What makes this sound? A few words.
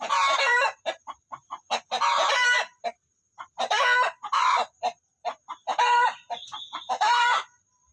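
chicken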